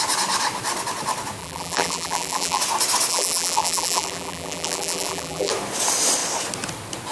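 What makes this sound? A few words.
felt-tip pen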